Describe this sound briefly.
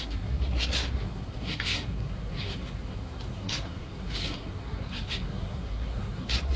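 Hand-held julienne shredder drawn along a raw carrot, cutting it into strips.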